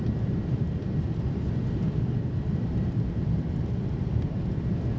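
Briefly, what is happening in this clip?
Airbus A330-200 cabin noise from a window seat over the wing during takeoff and initial climb: a steady, loud, low rumble of the jet engines and rushing air.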